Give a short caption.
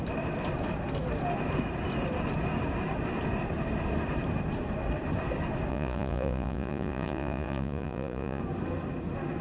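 Electric commuter train running on the rails, heard from the cab, with a steady high whine from its traction equipment.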